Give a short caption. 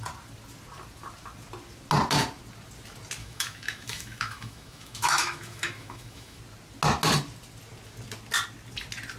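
Eggs cracked and dropped into a metal bowl: a series of separate sharp knocks and clinks.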